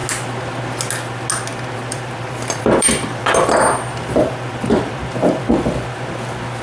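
Steel C-clamps being unscrewed and set down on a workbench: scattered light metal clicks and clinks, with a cluster of louder knocks about two and a half to three and a half seconds in.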